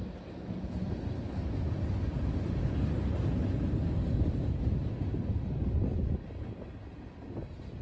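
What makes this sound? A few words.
freight train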